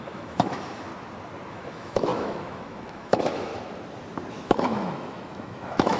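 Tennis rally: a ball struck by racquets six times, about every second and a half, each a sharp pop over steady crowd and court noise.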